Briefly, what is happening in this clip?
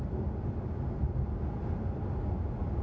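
Steady low drone of road and engine noise heard inside a car cruising at speed on a dual carriageway.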